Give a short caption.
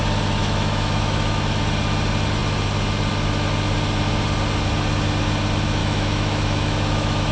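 Mobile crane's engine running steadily while it holds a sailboat hull in slings.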